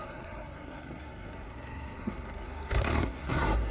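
New Holland 7740 tractor's turbocharged diesel engine running light, its turbo whistle falling away over the first two seconds, then revved in two sharp blips near the end as the turbo whistle rises again.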